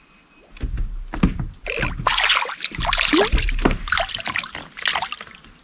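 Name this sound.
fish splashing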